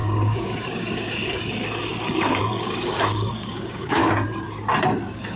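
JCB 3DX backhoe loader working, its diesel engine running under a series of sharp knocks from the boom and bucket as the arm swings. The three loudest knocks come in the second half, about a second apart.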